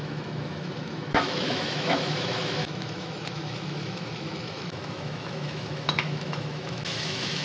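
Onions, spices and shredded chicken frying in a non-stick pan, sizzling, while a spatula stirs and scrapes the food around the pan. A sharp knock about a second in is the loudest sound, and a few light clicks come later. A steady low hum runs underneath.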